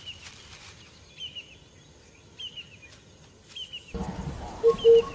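Wild birds calling: short, falling high chirps about once a second. About two-thirds of the way through the sound changes, and a lower call at one steady pitch, repeated in short pulses, grows loud.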